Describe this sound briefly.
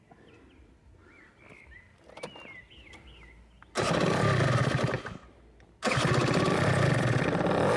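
Gilera Runner scooter's tuned two-stroke engine with an expansion-chamber exhaust.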